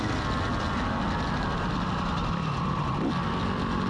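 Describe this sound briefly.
Yamaha YZ125X two-stroke single-cylinder dirt bike engine running under way, its revs climbing and dropping repeatedly.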